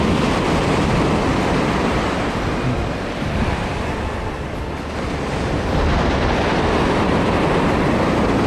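Ocean surf breaking and rushing up the beach in two surges, the second starting about five and a half seconds in, over a low steady rumble.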